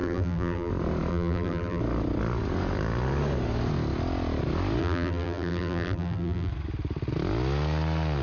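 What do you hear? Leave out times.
Dirt bike engine under load on a steep, rough climb.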